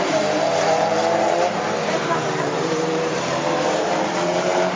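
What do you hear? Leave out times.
Race car engines revving up and down as cars power around a dirt autocross track.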